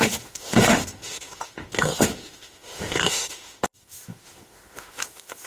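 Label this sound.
pig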